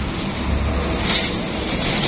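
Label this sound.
traffic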